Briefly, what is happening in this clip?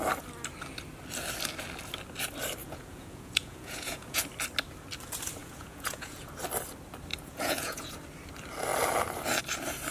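Two people eating by hand from coconut-shell bowls, with irregular chewing and crunching, sharp clicks and a few longer noisy bursts.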